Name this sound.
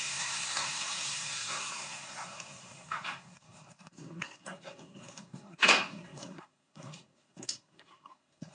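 power tool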